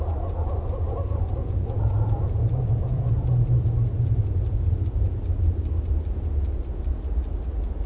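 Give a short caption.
Film soundtrack: steady, rapid ticking over a continuous low drone.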